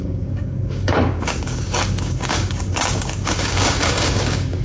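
Kitchen knife knocking on a wooden chopping board while slicing cherry tomatoes: a handful of sharp separate taps. Near the end comes a denser crinkling of a plastic salad bag being opened.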